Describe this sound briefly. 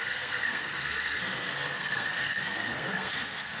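A steady mechanical whirring hum with a faint high whine held at one pitch, and a few soft clicks.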